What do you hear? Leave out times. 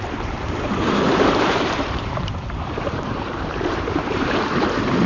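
Small sea waves breaking on a pebble beach and washing over the stones.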